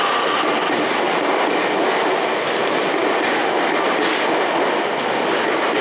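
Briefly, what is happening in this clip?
Keio Inokashira Line electric train running past along the station platform: a steady rumble of wheels on rail with clacks over the rail joints.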